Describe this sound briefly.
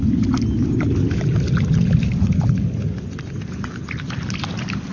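A small dog wading through shallow water.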